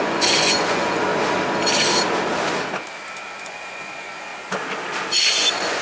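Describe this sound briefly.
Lathe running while a spinning roller draws a 2 mm steel disc over a mandrel.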